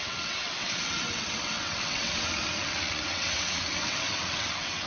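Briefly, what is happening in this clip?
Fire truck's diesel engine running as the aerial ladder truck drives past, with road noise.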